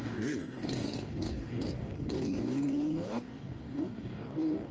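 Several off-road engines on dirt bikes and quad ATVs revving, pitches rising and falling against one another, with one longer rev about two and a half seconds in.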